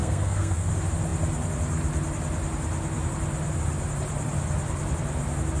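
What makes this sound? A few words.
boat engine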